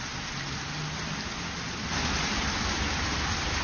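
Heavy downpour: rain hissing and splashing on a flooded paved court and standing water, growing louder about two seconds in.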